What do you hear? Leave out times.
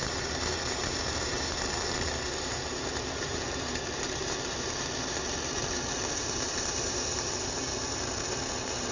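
Flux-core wire-feed arc welding overhead on a beveled steel plate: the arc runs steadily through one continuous pass along the toe of the previous weld.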